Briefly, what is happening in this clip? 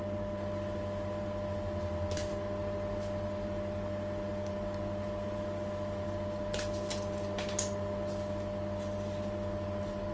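Steady machine hum in a small room, with several fixed pitches and an even level.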